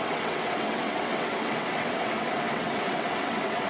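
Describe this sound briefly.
Recorded vacuum cleaner motor hum mixed with white noise, running steadily without change: a few steady tones over an even hiss.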